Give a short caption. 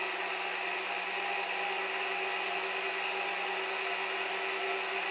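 Small electric motor running steadily: an even whirring hiss over a low hum, without a break.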